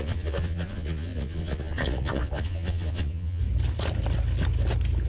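Hands squelching and scraping in wet mud at the edge of a waterlogged hole, with irregular small wet clicks and a few louder smacks about one and a half seconds in, over a steady low rumble.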